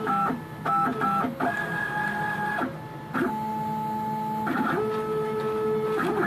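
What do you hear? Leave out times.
NEMA 17 and NEMA 23 stepper motors of a home-built CNC router whining through an air cut, with no spindle running.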